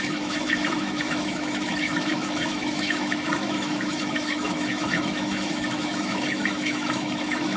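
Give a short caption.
Aquarium filter running: water trickling and bubbling with small scattered pops over a steady motor hum.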